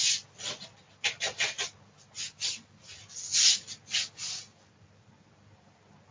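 A handful of short rustles and scrapes from things being handled in a kitchen, the loudest a hissing rustle about three seconds in, then quiet for the last couple of seconds.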